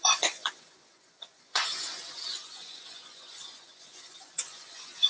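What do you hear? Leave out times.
Metal spoon clinking and scraping against a skillet while stirring kale as it wilts.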